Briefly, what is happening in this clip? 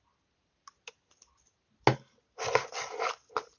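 Slime being stirred with a plastic spoon in a plastic bowl.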